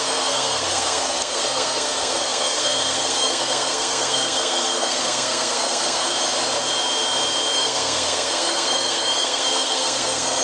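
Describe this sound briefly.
CNC router spindle running steadily with a high whine while the cutter takes a skim cut, facing the top of the stock flat.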